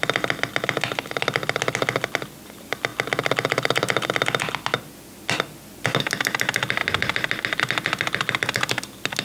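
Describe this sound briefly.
Rapid typing on a Mode Eighty custom mechanical keyboard with linear switches, a fast run of key clacks broken by short pauses.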